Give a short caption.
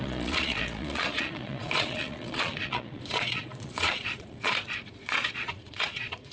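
Kitchen knife slicing spring onions on a wooden cutting board.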